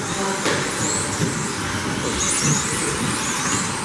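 Electric RC buggies in the 17.5-turn brushless class racing on a carpet off-road track. Their high motor whines rise and fall as they accelerate and slow through the corners, over a steady noisy din.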